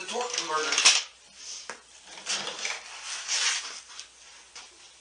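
A man's voice muttering briefly, then a few handling noises: shuffling and scraping, with a light click of a tool.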